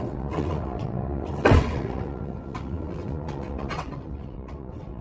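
A single heavy thump about one and a half seconds in, with lighter knocks and scuffs around it, as heavy equipment is handled on a hand truck over concrete steps.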